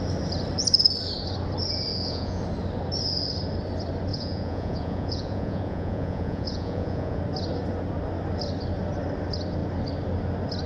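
Small birds chirping in short high notes, roughly once a second, with a louder chirp about a second in, over the steady murmur of a large crowd.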